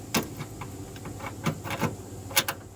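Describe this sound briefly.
Small metallic clicks, taps and rattles as the ignition control unit, its mounting bolt and lock washer are handled and fitted against the sheet-metal inner fender, over a low steady hum.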